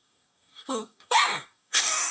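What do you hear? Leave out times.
A small dog vocalising in reply to being asked if it is hungry.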